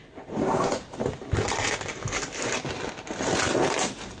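Canvas high-top sneaker being handled and unlaced: irregular rustling and scraping of the laces pulled through the eyelets and the canvas flexing, with a louder scrape about four seconds in.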